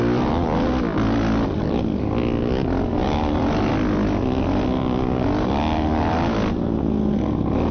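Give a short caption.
A Yamaha Raptor 700R sport quad's single-cylinder four-stroke engine with an aftermarket Monster exhaust, revving up and down continually as the quad is ridden along a dirt trail. It is heard from on the machine itself.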